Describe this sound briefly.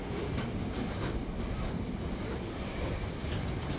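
Container wagons of a long freight train rolling past close by: a steady loud rumble of wheels on rail, with repeated clickety-clack as the wheels run over rail joints.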